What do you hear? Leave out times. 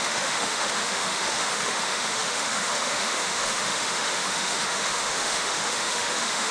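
Mountain stream rushing steadily, a full, even noise of water.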